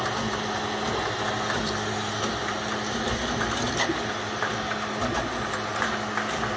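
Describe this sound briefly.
QIDI X-Max 3 CoreXY 3D printer printing, its motors whirring with a steady hum and rapid ticking as the print head moves.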